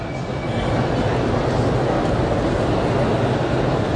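Steady, fairly loud rumbling background noise with no speech, even throughout.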